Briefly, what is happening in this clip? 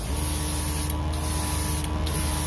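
Airbrush spraying lacquer paint.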